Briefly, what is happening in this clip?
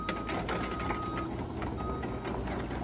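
CAT 311F excavator's diesel engine running under load while its grapple saw head pushes into brush.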